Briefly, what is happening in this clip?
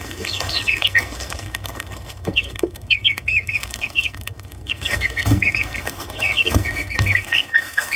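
A group of 4½-week-old chicks peeping and chirping in quick, short, high calls, with a few sharp taps.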